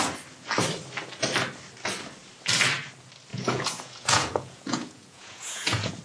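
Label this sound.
footsteps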